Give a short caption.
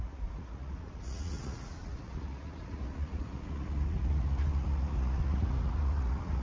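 Road traffic.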